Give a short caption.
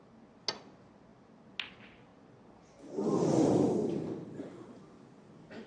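Snooker shot: a sharp click of cue tip on cue ball.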